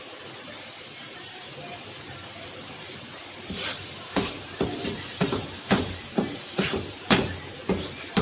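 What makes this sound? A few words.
spatula stirring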